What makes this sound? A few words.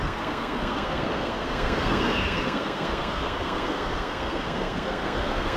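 ocean waves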